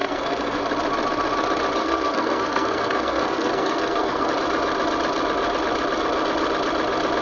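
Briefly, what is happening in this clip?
Bernina sewing machine stitching steadily at speed, basting a collar stand to a shirt collar.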